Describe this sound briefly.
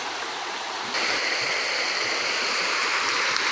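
Shallow, stony river rushing steadily.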